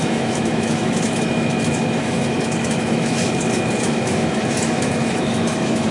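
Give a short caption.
Steady mechanical hum with a low drone and a few faint higher tones, broken by a few light clicks and taps.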